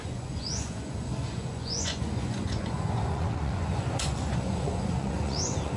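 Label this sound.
bird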